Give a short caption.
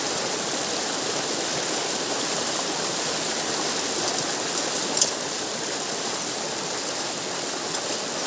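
Steady rush of turbulent water gushing and splashing over stones into a river, with a few brief faint clicks.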